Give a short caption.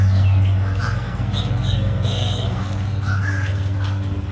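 Crows cawing several times over a steady low machine hum, with a few high falling bird chirps.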